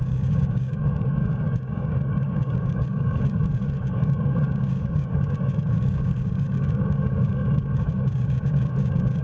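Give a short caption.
Steady, loud rumble of wind and road noise picked up by a bicycle-mounted camera while riding along a paved street, unbroken throughout.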